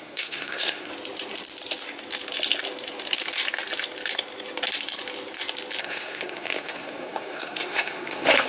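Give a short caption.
Clear plastic shrink wrap crinkling and tearing as it is picked at and peeled off a Blu-ray case by hand, in irregular clusters of crackles with short pauses between.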